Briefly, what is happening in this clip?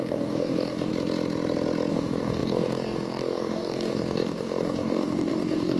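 An old McCulloch Mac 250 two-stroke chainsaw idling steadily.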